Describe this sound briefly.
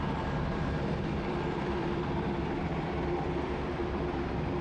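Pilatus PC-12 NGX's single Pratt & Whitney PT6E turboprop engine and propeller running at low power as the aircraft taxis: a steady turbine whine over a propeller drone.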